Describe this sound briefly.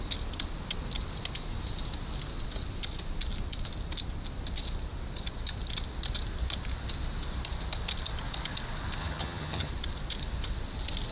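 Wood pigeons pecking seed from a feeder tray: an irregular, continuous patter of sharp little clicks and taps as beaks strike the seed and tray, over a low steady hum.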